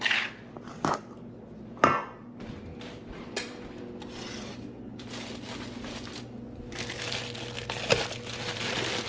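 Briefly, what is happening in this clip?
Kitchen prep sounds: utensils and dishes clicking and knocking now and then.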